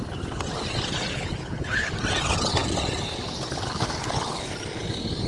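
Two small electric RC monster trucks with brushed motors running over rough, stony dirt, heard faintly under a steady rumble of wind on the microphone.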